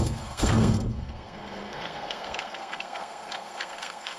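Two short ripping noises in the first second as a hook-and-loop sanding disc is pulled off the drill attachment's backing plate, followed by faint clicks of handling.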